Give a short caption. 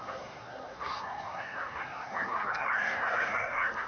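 A small pack of coyotes howling together.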